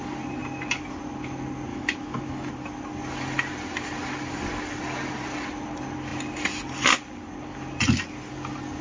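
Plastic steamer housing parts being handled on a workbench: scattered light clicks and rubbing, with three louder plastic clacks in the second half, over a steady low hum.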